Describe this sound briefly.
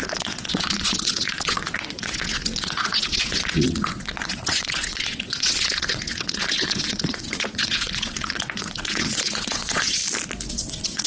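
Soapy, lathered hands rubbing and squishing together close to a binaural microphone, making a dense, wet crackle of popping foam bubbles that never lets up.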